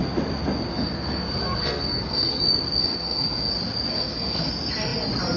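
MBTA commuter rail train's coaches rolling along the platform, the wheels giving a steady high-pitched squeal over a low rumble.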